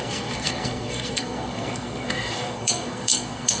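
Steel knife and fork cutting through a soft egg on toast, clicking against a ceramic plate, with three sharp clinks near the end.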